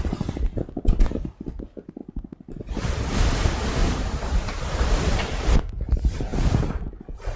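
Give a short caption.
Rustling and handling noise on a microphone in irregular bursts.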